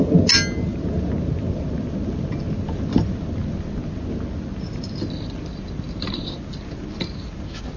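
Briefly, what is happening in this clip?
Hand tools clinking and tapping against the metal parts of an antique brass blowtorch being taken apart. Scattered sharp clicks over a low handling rumble.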